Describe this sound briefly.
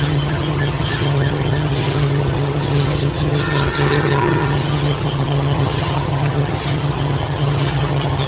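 Rural outdoor background: a steady low drone under a high, evenly pulsing insect trill.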